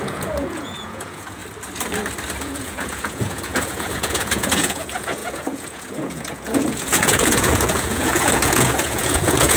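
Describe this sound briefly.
Domestic racing pigeons cooing and stirring inside a wooden loft.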